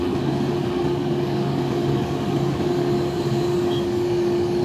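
Diesel engine of a Grove all-terrain mobile crane running at steady revs as the crane drives, a constant even hum.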